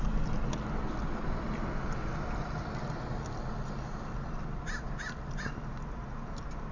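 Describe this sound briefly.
Steady low rumble of a vehicle idling, heard from inside, with small clicks and crinkles of eating.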